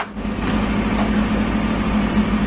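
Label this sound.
impact wrench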